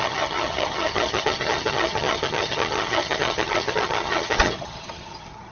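Starter cranking a 2011 Volkswagen Tiguan's 2.0L TSI (CCT) turbo four-cylinder engine with an even pulsing rhythm. It acts like it wants to start but never catches, and the cranking stops abruptly about four and a half seconds in. The no-start is suspected to come from a slipped timing chain.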